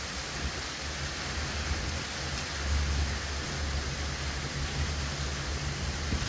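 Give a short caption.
Hurricane wind and heavy rain.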